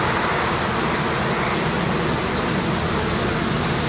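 Steady buzzing hum of many Italian honeybees flying around an open hive, just hived from a package and still unsettled.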